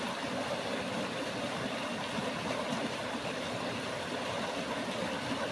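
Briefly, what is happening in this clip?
Mountain stream rushing and splashing over boulders in a small cascade: a steady, even rush of water.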